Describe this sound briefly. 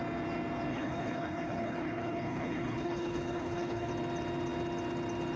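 Mi-8-family twin-turbine firefighting helicopter carrying a slung water bucket, flying overhead.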